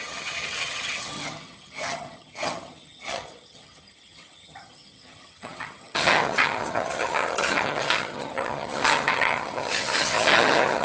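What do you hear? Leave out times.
Corrugated steel roofing sheets being slid and dragged across the roof frame, scraping and rattling, with many clanks and knocks on the sheet metal.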